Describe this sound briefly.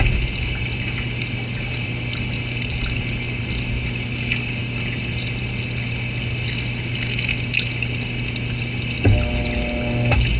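Whirlpool WTW4900BW impeller washing machine mid-wash, heard from inside the tub: water and clothes sloshing and churning over a steady low hum, with scattered light knocks.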